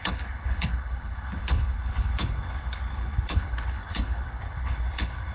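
About seven sharp clicks at uneven intervals as the switch mechanism at the top of a 1982 Jeep CJ7's steering column is flicked back and forth by hand. The mechanism is flicking freely, not binding.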